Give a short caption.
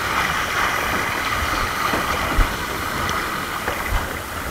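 Steady hiss of water rushing past a longboard windsurf board under sail.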